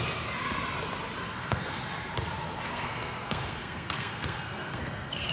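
Basketballs bouncing on a gym floor: sharp, irregular thuds, with indistinct voices behind them.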